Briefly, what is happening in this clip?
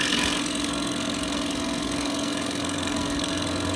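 Scroll saw running with its blade going up and down through a small wooden block.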